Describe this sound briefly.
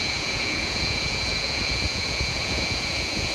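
B-1B Lancer bombers' General Electric F101 turbofan engines running steadily on the ramp.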